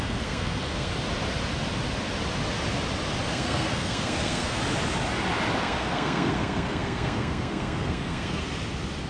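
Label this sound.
ocean surf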